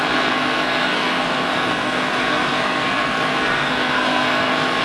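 Motorcycle engine running at a steady cruising speed: an even drone holding one pitch.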